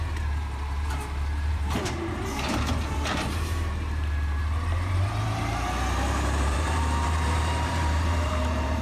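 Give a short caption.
Natural-gas side-loading garbage truck idling while its hydraulics work and the engine's pitch rises and falls, with about ten clanks and bangs as a yard-waste cart is lifted and dumped into the hopper.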